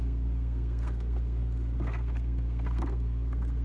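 Refrigeration unit of a reefer trailer running with a steady, even low drone, with a few light knocks heard over it.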